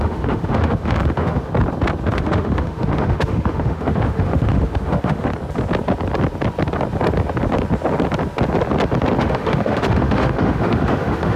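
Loud wind buffeting the microphone on a fishing boat running at speed, with the boat's engine and water rushing past the hull underneath.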